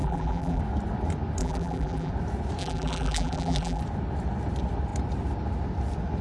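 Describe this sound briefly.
Steady low rumble of road and engine noise inside a car's cabin, with a few scattered sharp clicks.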